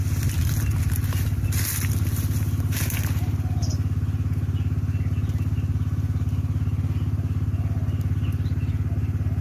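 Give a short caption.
A small engine running steadily, a low even hum, with a few brief crackles of leaves brushing against the microphone.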